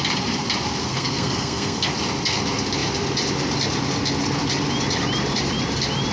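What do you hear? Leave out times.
John Deere W70 combine harvester running as it cuts and threshes rice: a steady engine and machinery drone with some clatter.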